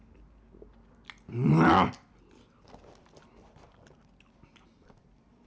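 Close-miked wet chewing and lip-smacking of a mouthful of Big Mac, with one short, loud moan about one and a half seconds in.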